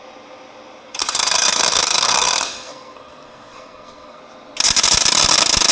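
MIG welding arc crackling in two bursts of about a second and a half each, with a pause between, on 1/8-inch mild steel with .025 wire. The arc is shielded with pure argon instead of a CO2 mix, the wrong gas for MIG on steel, which gives a sooty weld with poor penetration.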